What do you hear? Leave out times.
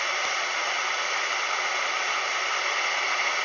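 Steady hiss at an even level, with faint steady tones running through it and no distinct events.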